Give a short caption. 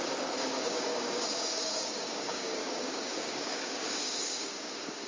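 ER2T electric multiple unit rolling into the platform and slowing to a stop, its wheels rumbling on the rails.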